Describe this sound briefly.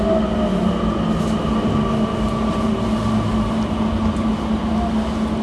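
Keikyu 1000-series train running on Toshiba IGBT-VVVF control: the inverter's whine falls in pitch as the train slows, over a steady low hum and rail noise.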